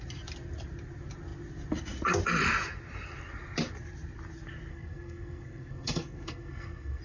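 A bird pecking and striking at a window pane: a loud cluster of knocks about two and a half seconds in, then single sharp taps a second later and again near the end.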